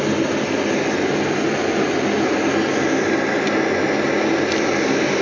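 Jetboil Flash canister gas stove burner running at full flame, a loud steady rush of burning gas. Faint clicks come about three and a half and four and a half seconds in as the cooking cup is set onto the burner.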